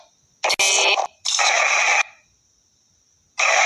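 Necrophonic ghost-box app on a phone putting out three short bursts of chopped, radio-like noise and audio fragments. Each burst cuts in and out abruptly, with near silence between them.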